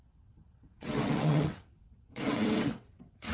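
Cordless drill with a countersink bit boring holes in three-quarter-inch plywood. It runs in three short bursts, each under a second, starting about a second in and coming about a second apart.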